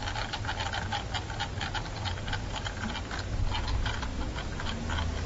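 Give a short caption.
Small motorized display turntable rotating: faint, quick, irregular ticking from its gear drive over a low hum.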